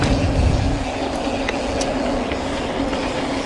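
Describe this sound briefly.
Mountain bike rolling along a dirt singletrack: tyre noise and rattle over a steady hum.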